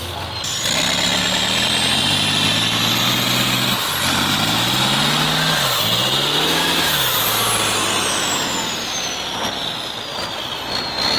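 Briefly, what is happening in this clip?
Heavy off-road trial truck diesel engines revving hard and easing off again and again, each surge carrying a high whistle that rises and falls with the revs. The sound changes abruptly several times, as shots switch.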